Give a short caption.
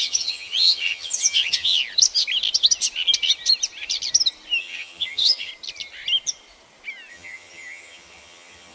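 Small songbird singing in bouts of bright, fast chirps and trills.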